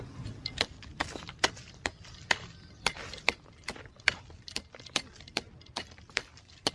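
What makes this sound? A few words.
digging tool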